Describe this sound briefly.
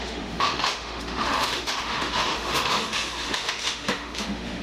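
Yanmar mini excavator's diesel engine running steadily under load, with repeated metallic clanks, knocks and clatter as the bucket tears at a wooden shed and the machine moves on its steel tracks.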